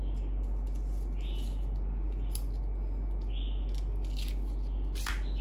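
Scattered light clicks and handling noises, about half a dozen, the sharpest a little over five seconds in, over a low steady hum.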